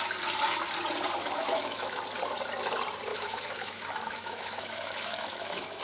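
Elderflower kvass poured in a steady stream from a stainless steel pot through a mesh sieve into an enamel pot, a continuous splashing of liquid as it is strained off the flowers after fermenting.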